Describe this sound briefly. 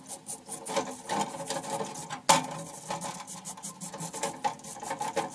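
Aluminium cylinder head of a Honda CT110 handled in a parts-washer tank of solvent.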